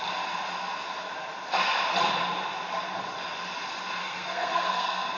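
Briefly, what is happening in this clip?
Ice hockey play echoing in an indoor rink.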